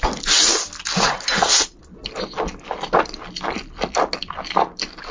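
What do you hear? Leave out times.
Close-miked slurping and wet chewing of jjajangmyeon (black bean noodles): a dense run of mouth smacks and sucking sounds.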